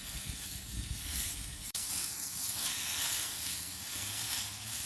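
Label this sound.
wind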